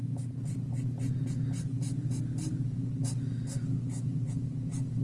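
Black marker drawing quick short strokes on paper, a dry scratch with each stroke, about four a second, over a steady low hum.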